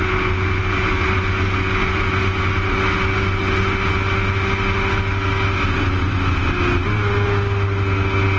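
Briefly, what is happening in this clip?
Onboard sound of a track-day motorcycle engine running hard at high revs, with wind and road rush.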